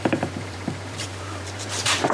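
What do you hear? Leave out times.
Light metallic clicks and taps of clutch steels and friction plates being handled and seated in a motorcycle clutch basket, with rubber gloves rubbing, over a low steady hum.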